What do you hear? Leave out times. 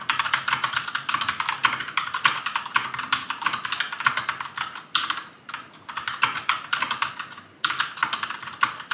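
Typing on a keyboard: rapid, continuous keystroke clicks with a few brief pauses.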